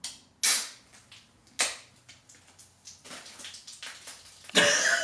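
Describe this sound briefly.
Aerosol spray can being handled: a few sharp clicks, each with a short hiss.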